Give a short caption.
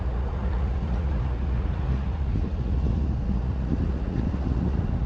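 Steady low rumble of a car driving along a road, mixed with wind buffeting the microphone.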